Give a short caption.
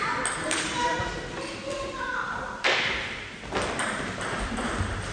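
Table tennis rallies: the plastic ball clicks sharply off the table and the rubber bats, each hit with a short high ping, in irregular runs of strokes.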